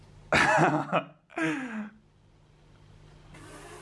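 A man's loud, shocked vocal outburst about half a second in, followed by a short groan that falls in pitch, reacting to a scary gift.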